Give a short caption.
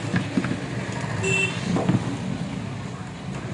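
Steady low hum under a few short knocks and clicks from the metal amplifier casing being handled and a screwdriver worked at its screws.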